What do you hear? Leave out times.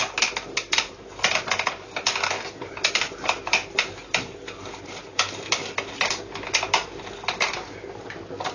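Half a lime being twisted and pressed on a plastic hand citrus juicer.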